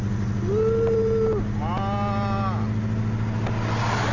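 Fiat Palio Weekend engine running steadily, heard from inside the cabin. About half a second in comes a short flat tone lasting about a second, then a brief rising-and-falling call, and near the end a rush of noise.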